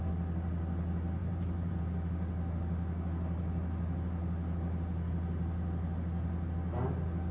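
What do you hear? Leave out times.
Okuma Captain L470 CNC turning center running a cycle with its chuck spinning.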